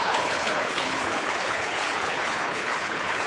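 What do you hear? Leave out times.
Tennis crowd in an indoor arena applauding a won point.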